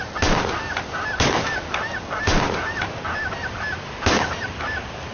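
Four shotgun shots, unevenly spaced about a second or two apart, fired at snow geese over a flock. Between and under the shots, a constant chatter of high, yelping snow goose calls.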